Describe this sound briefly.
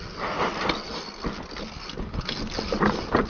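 Mountain bike rolling fast down a rough dirt trail: a steady rush of tyre and wind noise with a low rumble, broken by many quick clacks and rattles from the bike over bumps.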